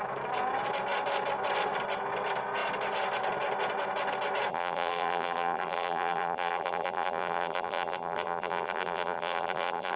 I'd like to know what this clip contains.
Sound effects > Objects / House appliances
A broken fan heater, On, working and Off. I was using DJI Mic 2 for this recording.